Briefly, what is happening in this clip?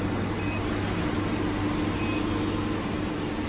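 Steady hum of factory machinery running, a constant low drone over even noise, with a few faint short beeps.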